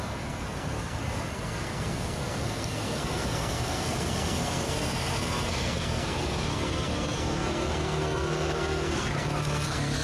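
Kia Sportage AWD's 2000 cc engine and road rumble as the car drives, growing steadily louder, with the engine note rising near the end as it picks up speed.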